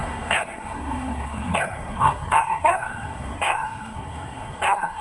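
Chow Chow puppy barking in play, about eight short, high-pitched yaps at uneven intervals.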